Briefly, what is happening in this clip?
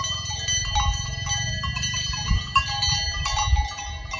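Bells worn by grazing livestock clanking irregularly, several bells ringing at once with overlapping tones, over a low rumble.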